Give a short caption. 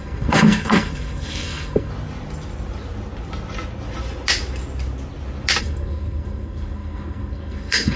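Wire cutters snipping and pulling insulated wires off a small electrical switch: scattered sharp clicks and small metallic clinks.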